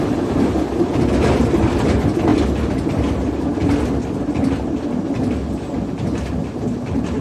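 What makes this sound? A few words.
washing machine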